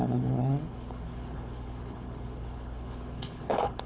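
A short, low, pitched vocal sound, like a hum or moan, lasts about a second at the start. Near the end come two sharp clicks.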